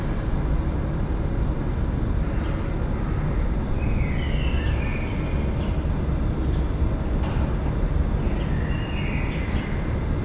Rue Verte, Schaerbeek, Belgique - Silent City : sunrise
From a window 2nd floor. Zoom H6. Early in the morning when the sun came up. 4th weeks of lockdown.
Région de Bruxelles-Capitale - Brussels Hoofdstedelijk Gewest, België - Belgique - Belgien, April 2020